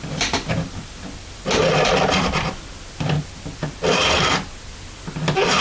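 A hand file cutting into a cow pastern bone, drawn in slow strokes to cut through the blank: three loud strokes spaced a little under two seconds apart, with lighter strokes between them.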